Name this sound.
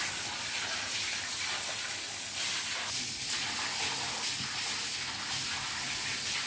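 water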